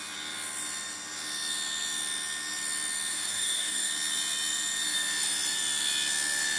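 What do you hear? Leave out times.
Small benchtop table saw motor starting and running up to speed.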